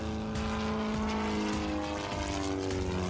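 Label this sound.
airplane engine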